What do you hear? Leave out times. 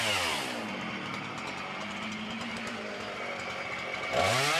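Gas chainsaw revving up and cutting through tree limbs. There are two long cuts.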